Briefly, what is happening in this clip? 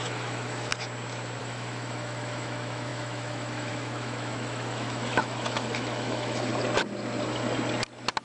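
Steady low hum and water noise from running aquarium equipment: a pump and water moving through the tank and sump.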